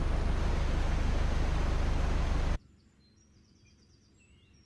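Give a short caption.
Loud, steady rushing of water in a canal lock, with a low steady hum underneath.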